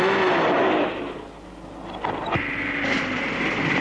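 A car driving in, loudest at first and fading over the next two seconds, with a few clicks after halfway.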